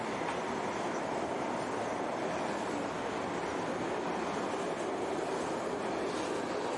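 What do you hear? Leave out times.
Rolling-highway freight train, lorries carried on low-floor wagons, running past at close range: a loud, steady rolling noise of wheels on rail.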